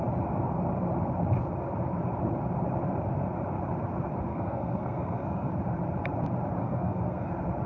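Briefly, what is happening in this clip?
Steady road and engine noise heard from inside the cabin of a car cruising along a highway.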